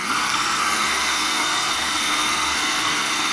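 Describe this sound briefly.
Power drill boring a small hole into the aluminium 4G63 cylinder head, through to a coolant port.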